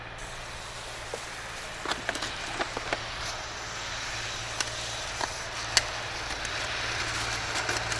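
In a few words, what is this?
firework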